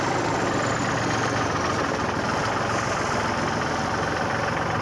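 An engine running steadily at idle under a steady rushing noise.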